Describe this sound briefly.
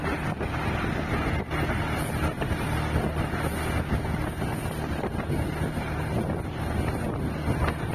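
Engine of the vehicle carrying the camera running steadily at cruising speed, with wind noise on the microphone.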